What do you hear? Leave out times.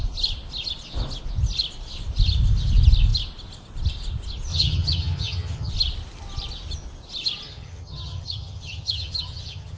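Continuous high-pitched chirping with low rumbles that come and go.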